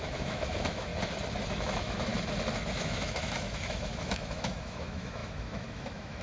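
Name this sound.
train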